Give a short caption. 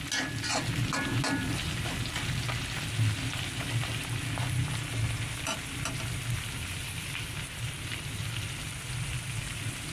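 Whole shrimp sizzling as they fry in oil in a metal pan.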